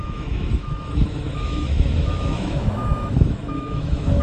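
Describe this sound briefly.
Volvo A30E articulated dump truck's diesel engine running.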